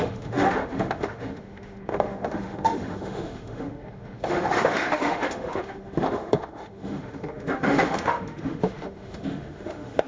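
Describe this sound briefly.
Empty cans and plastic bottles being fed one at a time into a TOMRA reverse vending machine.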